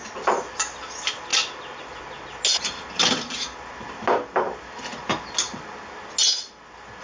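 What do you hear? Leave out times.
Metal parts of a microwave magnetron clinking and clanking as they are pulled apart by hand and set down on a workbench. About twenty sharp, irregular knocks.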